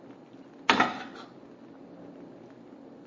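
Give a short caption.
Metal spatula scraping and knocking against a steel wok and plate as stir-fried luffa is scooped out. The sound comes in scattered strokes.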